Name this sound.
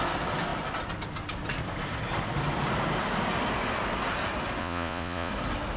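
roller coaster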